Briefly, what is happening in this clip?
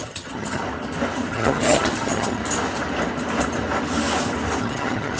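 Beko front-loading washing machine in its wash cycle.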